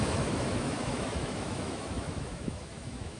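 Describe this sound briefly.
Ocean surf washing onto the beach.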